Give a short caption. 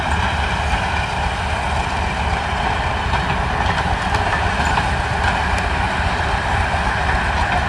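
Class 205 'Thumper' diesel-electric multiple unit passing, its English Electric four-cylinder diesel engine running with a steady low throb under the noise of the train on the rails.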